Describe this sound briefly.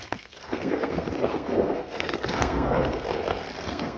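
A brittle, crumbly material being crushed and crumbled in a dense, continuous run of crunching and crackling, broken by a few short pauses.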